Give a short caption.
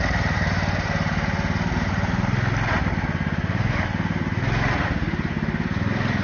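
Go-kart's single-cylinder Duromax 208cc engine, governor removed and fitted with a rev-limiting ignition coil, revving up and down under throttle as the kart drives.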